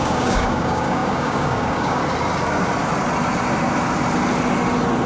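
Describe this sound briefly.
Marvel 8-Mark-1 vertical bandsaw, three-phase 230V, switched on and running steadily with a steady hum, its coolant pump wired to run whenever the blade runs.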